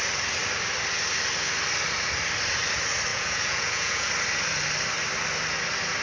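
A Hydra mobile crane's engine running steadily while it lifts a concrete mixer machine: an even hissing noise with a faint low hum underneath.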